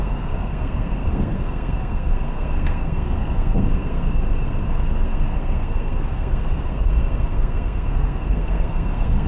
International Criminal Tribunal for the Former Yugoslavia Den Haag, Netherlands - ICTY Ambience
Ambience of a corridor and one of the courtrooms at the ICTY, Den Haag
Zuid-Holland, Nederland, 3 October 2016